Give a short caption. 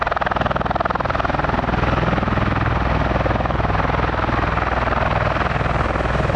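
Bell Boeing V-22 Osprey tiltrotor running, its Rolls-Royce T406 turboshaft engines and proprotors giving a steady rushing noise over a low, even hum that holds constant in pitch and loudness.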